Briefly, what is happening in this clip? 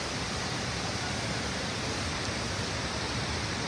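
Niagara's Horseshoe Falls: the steady, unbroken rush of the huge volume of falling water and its mist.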